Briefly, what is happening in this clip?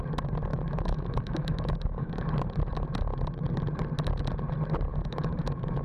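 Fat-bike tyre rolling over packed snow, picked up by a camera mounted on the fork: a steady, loud rumble with constant small rattling clicks from the bike and mount.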